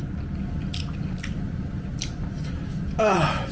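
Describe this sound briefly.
A person eating and chewing.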